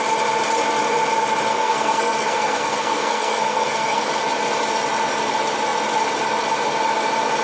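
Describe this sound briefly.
Orville Redenbacher hot-air popcorn popper running: its fan motor blows a steady whir with a constant hum-like tone.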